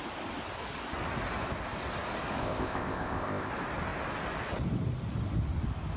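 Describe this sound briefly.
Rough surf breaking on a sandy beach, with strong wind buffeting the microphone.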